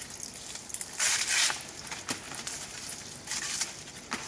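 Rustling and crackling of dry banana leaves and stalk being handled, with a louder rustle about a second in and a few sharp clicks later.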